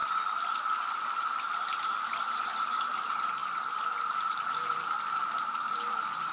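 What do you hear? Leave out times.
Two-tier garden fountain running, water splashing steadily from the upper bowl into the lower basin.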